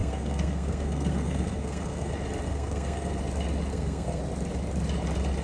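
Luggage trolley rolling and rattling over a tiled floor, over a steady low hum; the sound changes abruptly near the end.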